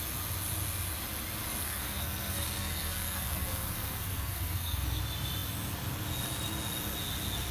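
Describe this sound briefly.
Pen-style rotary tattoo machine running steadily as the needle works white ink into a blacked-out tattoo.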